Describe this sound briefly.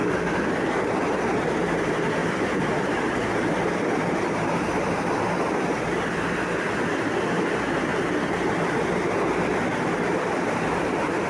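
Steady, unbroken rushing noise with no distinct events.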